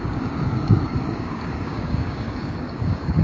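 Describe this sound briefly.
Street traffic.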